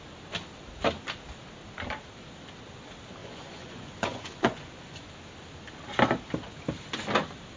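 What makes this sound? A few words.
bamboo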